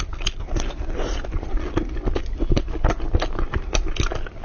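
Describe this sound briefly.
Close-miked chewing of a soft bread bun, with wet mouth clicks and lip smacks in quick, irregular succession.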